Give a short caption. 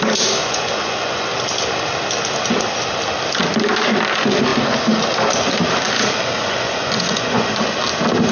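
Lit propane torch hissing steadily, with irregular clicks, knocks and scrapes of locking pliers gripping and bending heat-softened plastic of a grass-catcher chute.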